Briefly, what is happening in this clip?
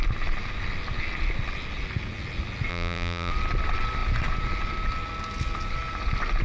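Mountain bike ridden over dirt singletrack: a steady rumble of tyres and wind buffeting the microphone, with knocks and rattles as the bike hits bumps.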